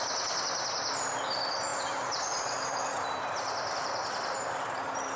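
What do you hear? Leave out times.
Woodland songbird singing.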